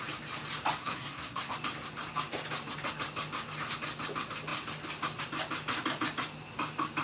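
Eggs being beaten by hand in a plastic bowl: rapid, even scraping strokes, several a second, with a brief pause near the end.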